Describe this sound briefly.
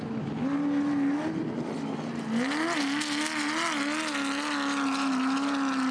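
Desert off-road race truck engines running hard, their pitch dipping and climbing again and again as the drivers lift off and get back on the throttle.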